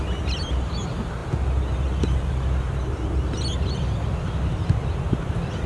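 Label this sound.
outdoor ambience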